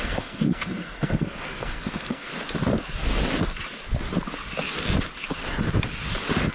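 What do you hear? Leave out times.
Cross-country skis and poles crunching and swishing through deep snow in an uneven run of short strokes.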